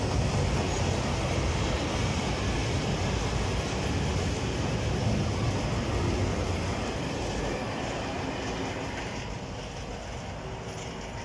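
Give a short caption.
Freight train of flatcars loaded with silo containers rolling through a level crossing, its wheels clacking over the rail joints.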